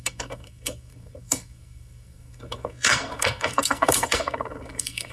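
Light metal clicks and taps from handling a Leatherman Free P4 multitool and a precision screwdriver while its pivot screw is tensioned, with a flurry of louder, rapid clicks a little past halfway.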